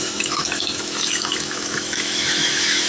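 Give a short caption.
Sparkling water poured from a glass bottle into a glass mason jar over ice.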